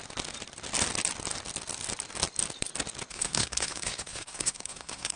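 Hands handling a paper sheet and small tools on a metal workbench: rustling with a scatter of light clicks and knocks.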